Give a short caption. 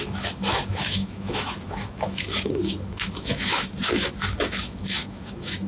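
An Adidas Predator goalkeeper glove being handled and pulled onto a hand, its knit cuff tugged over the wrist: a run of short, irregular rustling and scraping strokes.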